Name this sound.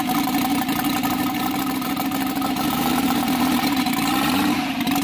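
radial engine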